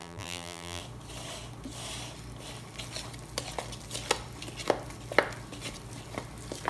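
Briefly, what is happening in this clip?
Wooden spoon stirring thick pancake batter in a plastic mixing bowl: continual soft scraping and ticking.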